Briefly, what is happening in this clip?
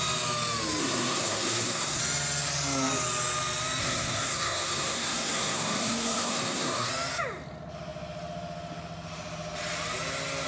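Electric disc grinder working steel truck body panels: the motor's whine dips and recovers as the disc is pressed into the metal, over a strong grinding hiss.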